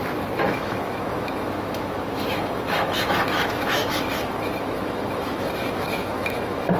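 Kitchen knife cutting through raw steak on a cutting board, the meat held with a fork: faint rubbing, scraping strokes with a few light taps. A run of quick strokes comes about two and a half seconds in, and there is a sharper knock near the end.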